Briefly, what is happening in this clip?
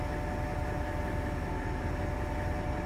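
Hastings DEMU diesel-electric train heard from its cab, the power car's English Electric diesel engine running steadily.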